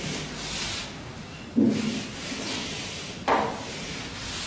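Whiteboard duster wiping across a whiteboard in repeated rubbing strokes, with two sharper strokes about a second and a half apart.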